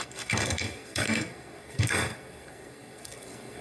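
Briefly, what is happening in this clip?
Four short knocks, each fading quickly.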